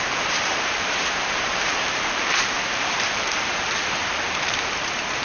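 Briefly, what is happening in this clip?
Steady rain falling on pavement and standing water, with a few sharp taps of drops now and then.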